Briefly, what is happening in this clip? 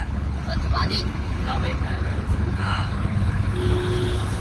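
Steady low engine and road rumble inside a moving auto-rickshaw.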